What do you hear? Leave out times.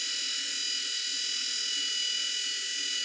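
Rewound permanent-magnet DC motor of a Ryobi S-550 sander running unloaded off a bench power supply, giving a high whine whose pitch follows the supply voltage.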